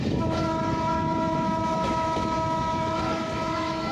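An Indian passenger train's locomotive horn sounding one long blast of several notes at once, starting about half a second in and cutting off just before the end, over the steady rumble and faint clickety-clack of the coaches running on the track.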